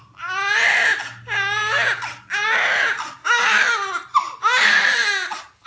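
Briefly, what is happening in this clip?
Newborn baby crying.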